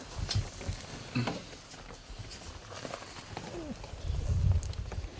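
Scattered light knocks and rustling as someone climbs onto and handles things at the back of a hunting truck, with a low rumble about four and a half seconds in.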